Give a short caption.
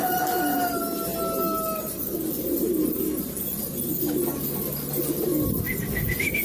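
A flock of domestic pigeons cooing continuously, overlapping low warbling calls.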